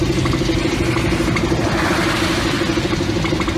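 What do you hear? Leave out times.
1950s diesel shunting locomotive idling with a steady drone and irregular pops from its engine, the 'poppity pop pop' sound.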